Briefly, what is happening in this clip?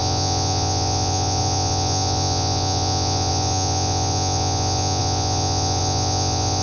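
Compressor nebulizer (home aerosol therapy unit) running steadily: a constant motor hum with a hiss of air and mist through the mask above it.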